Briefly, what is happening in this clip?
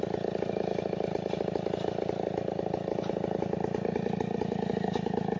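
Stihl 070 chainsaw, a large two-stroke, cutting through ulin ironwood.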